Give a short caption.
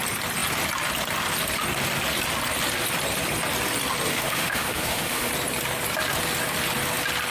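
Many small plastic balls clicking and clattering continuously through motorised Lego Great Ball Contraption modules, over a steady hum.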